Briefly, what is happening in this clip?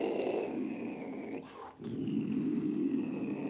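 A man's vocal imitation of a huge waterfall, the falls of the Zambezi: a continuous, rough, throaty rushing noise made with the mouth and throat.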